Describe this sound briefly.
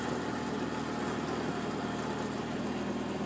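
Ride-on mower or garden tractor engine running steadily while grass is cut and blown into a collector hopper.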